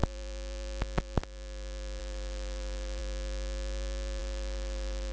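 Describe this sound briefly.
Steady electrical mains hum and hiss from the microphone and sound system.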